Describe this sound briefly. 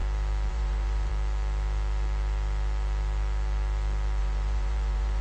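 Steady low electrical hum with a faint buzz of many steady overtones above it, unchanging throughout.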